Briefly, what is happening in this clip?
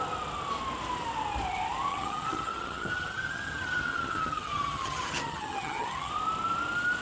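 Emergency vehicle siren wailing.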